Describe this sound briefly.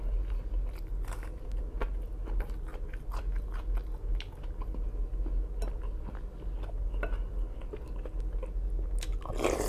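Close-up mukbang eating sounds.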